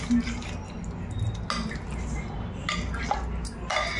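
A spoon stirring marinated soya chunks in a plastic tub, with a few sharp clicks and short scrapes as it knocks against the sides and bottom.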